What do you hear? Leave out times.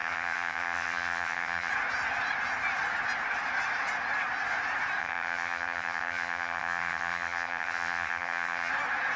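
A huge flock of snow geese calling in flight: a dense, unbroken din of honking from thousands of birds at once.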